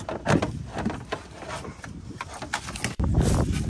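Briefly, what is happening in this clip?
Clicks and knocks of a plastic caravan hatch and fittings being handled.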